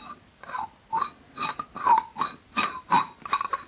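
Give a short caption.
Machined aluminium parts being handled: an aluminium tube sliding and turning inside an aluminium valve block, giving a string of light metallic clinks and short squeaky scrapes.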